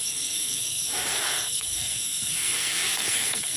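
A woman shushing a small child: several soft 'shh' hisses in a row, over a steady high drone of insects.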